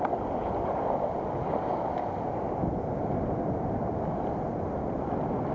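Wind blowing across the microphone together with surf washing on the beach, a steady rushing noise that comes up suddenly just after the start and holds.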